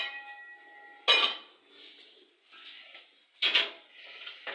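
Large aluminium cooking pots clanking as they are handled and set down: a clang at the start that rings for about a second, then three more metal knocks.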